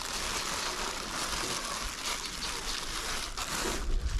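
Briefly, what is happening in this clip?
Thin plastic bag crinkling and rustling in irregular bursts as hands handle it and fit it around a ringed mango branch, wrapping it for air layering.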